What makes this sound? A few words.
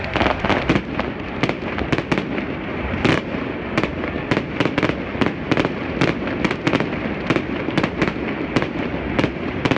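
fireworks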